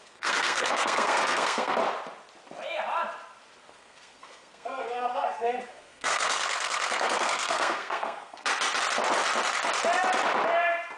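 Reball markers firing long rapid volleys of rubber balls in a large gym hall: three bursts of fast shots, the first about half a second in and two close together in the second half. Players' voices call out between the bursts.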